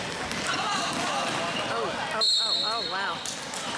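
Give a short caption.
Basketball game in a gym: the ball bouncing on the hardwood and sneakers squeaking, under the voices of players and spectators echoing in the hall.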